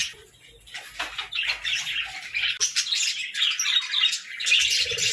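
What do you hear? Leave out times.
A group of budgerigars chirping and warbling in a dense, busy chatter, with a few short lulls.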